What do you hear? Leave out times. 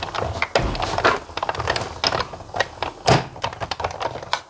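Sizzix Big Shot die-cutting machine being hand-cranked, the plate sandwich with a die and paper pressing through its rollers: a steady run of small crackling clicks and creaks as the die cuts the paper.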